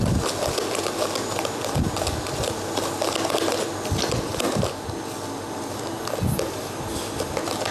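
Kitchen utensil scraping and knocking irregularly against a bowl or baking pan while cake batter is mixed, over a steady low hum.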